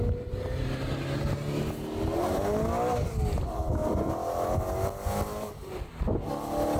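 A manual BMW E92 M3's 4.0-litre V8 accelerating through a straight-pipe exhaust. Its pitch climbs, dips briefly about two and a half seconds in, then climbs again before it breaks up near the end.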